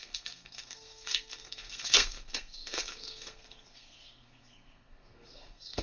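AFL trading cards handled and flicked through by hand: short papery rustles and snaps of card stock, the sharpest about two seconds in and again near the end.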